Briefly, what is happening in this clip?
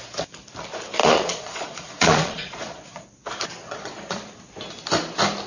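Cardboard box being opened and handled: irregular rustling and scraping with several sharp knocks, broken by a few brief drops to silence.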